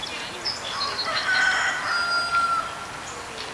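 A rooster crowing once, starting about a second in and holding for nearly two seconds, its pitch sagging slightly at the end.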